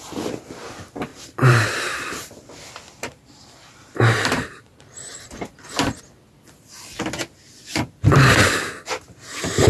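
A person climbing barefoot down a wooden ladder: a handful of short, breathy puffs and bumps, spaced a few seconds apart, with light knocks between them, the loudest two in the second half.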